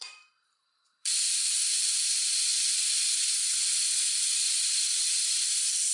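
Pressure cooker whistle: steam hissing hard out of the weight valve for about five seconds as the cooker reaches pressure, starting suddenly and cutting off abruptly. A faint click comes just before it.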